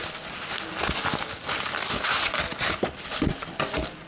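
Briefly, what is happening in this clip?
Rustling and sliding of the Selens colour gel filter cards as they are handled in their fabric pouch, with a few knocks.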